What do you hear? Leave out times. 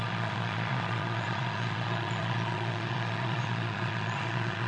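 Diesel locomotives hauling a loaded coal train, heard from afar as a steady, unbroken low drone with a few faint steady tones above it.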